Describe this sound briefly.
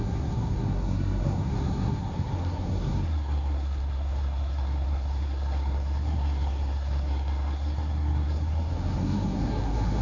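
Diesel engine of a 2007 Mack LE garbage truck with a Heil rear-loader body, growling as the truck creeps forward.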